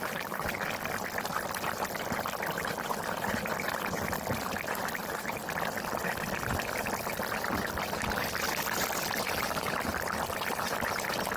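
Thin fish curry (jhol) boiling in a pan: a steady crackle of many small bubbles popping.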